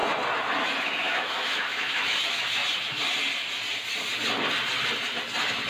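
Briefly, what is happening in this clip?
High-velocity pet dryer blowing a steady rush of air through its hose onto a wet dog's coat, the sound swelling and easing a little as the nozzle is moved.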